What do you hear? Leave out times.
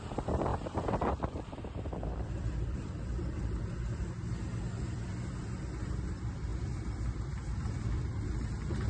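Tata 4830 BS6 16-wheel truck's diesel engine running steadily while driving, heard from inside the cab as a low hum.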